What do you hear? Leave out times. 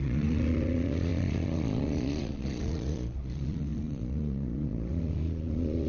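Off-road vehicle engine revving.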